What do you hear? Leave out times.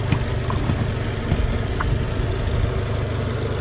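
Honda four-stroke outboard motor running steadily, a constant low hum with scattered light clicks over it.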